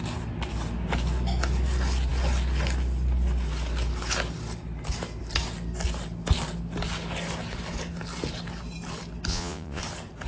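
Silicone spatula stirring and scraping thick red velvet cookie dough around a stainless steel bowl, in irregular scrapes and soft knocks, working the red gel food colour evenly into the creamed butter, sugar and egg mixture.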